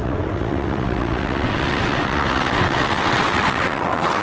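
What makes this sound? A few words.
vehicle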